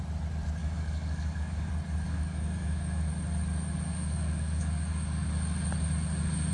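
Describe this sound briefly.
Low, steady rumble of an approaching diesel train's engine, growing slowly louder as it nears.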